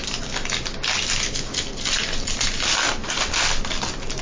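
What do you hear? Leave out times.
Foil wrapper of a Bowman baseball card pack being torn open and crinkled by hand: a run of irregular sharp crackles.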